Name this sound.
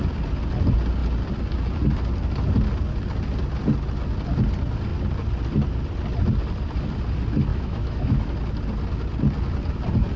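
rain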